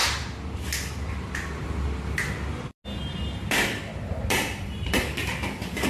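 A Shih Tzu chasing a ball across a hard marble floor: scattered, irregular clicks and knocks as the ball and the dog's feet hit the floor.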